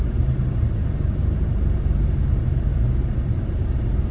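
Steady low rumble of a vehicle travelling.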